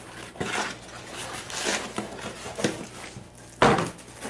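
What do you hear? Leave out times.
Plastic wrap and a cardboard packing frame being pulled off a metal plate and crumpled. It is an irregular run of crinkling and crackling.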